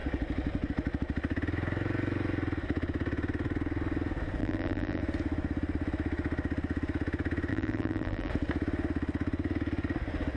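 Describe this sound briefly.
Kawasaki KLR650's single-cylinder four-stroke engine running steadily as the bike is ridden at trail pace.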